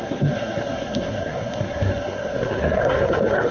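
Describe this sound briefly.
Underwater bubbling and gurgling of scuba divers' exhaled breath from their regulators.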